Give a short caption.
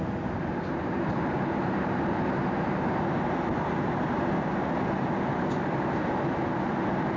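Jet airliner cabin noise at the window seat: a steady engine drone with several held hum tones during the climb.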